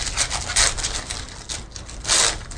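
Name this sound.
foil wrapper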